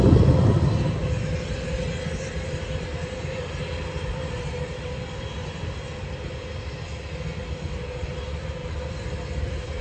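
Bulleid West Country class steam locomotive 34092 City of Wells and its tender rolling past close by with a loud low rumble, which drops about half a second in. After that the locomotive is heard further off as it pulls away: a steady low rumble with a faint steady tone.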